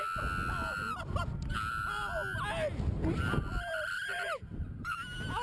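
A woman screaming on a slingshot thrill ride: about four long, high-pitched screams, each held for roughly a second, with wind rumbling on the microphone underneath.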